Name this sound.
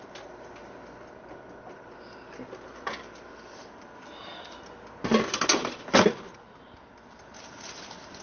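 air fryer basket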